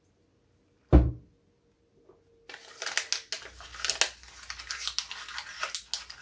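One loud thump about a second in, then printed paper crinkling and tearing as it is pushed into the mouth and bitten, a dense crackle of many sharp strokes lasting about four seconds.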